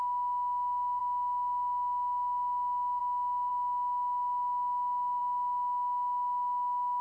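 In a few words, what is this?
test tone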